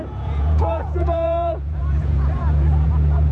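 A red sports car's engine idling close by, a steady low rumble that starts about half a second in. Crowd voices over it, with one drawn-out shouted call about a second in.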